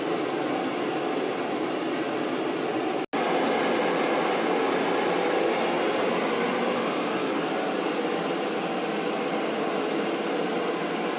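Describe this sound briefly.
Home-built turbocharger gas turbine engine running with a loud, steady roar.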